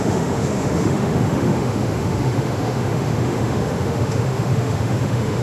erkrath, neandertal, wildgehegehimmel
morgens am wildgehege - am himmel überflug der verkehrsmaschinen in richtung düsseldorf flughafen
soundmap nrw:
social ambiences/ listen to the people - in & outdoor nearfield recordings